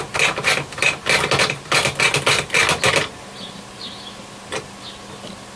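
Ratchet driver with a 12 mm long-reach socket clicking quickly and rhythmically, about four or five clicks a second, as it turns the band switch's retaining nut. The clicking stops a little over two and a half seconds in, leaving a few faint clicks.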